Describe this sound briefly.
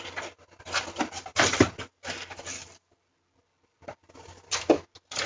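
Handling noise from a microphone's cardboard-and-plastic retail package being picked up and shown.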